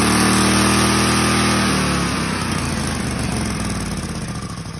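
Go-kart engine held at high revs, driving a Comet 40 series torque converter at full engagement with the belt spinning; about two seconds in the throttle is released and the revs fall away toward idle.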